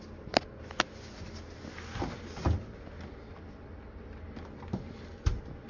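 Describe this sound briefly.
A handful of separate clicks and knocks, some sharp and some duller thuds, over a faint steady hum in a small room.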